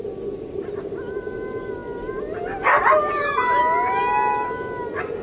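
Several wolves howling in long, overlapping held notes. About two and a half seconds in comes a louder burst of short cries and rising howls, over a steady background hiss.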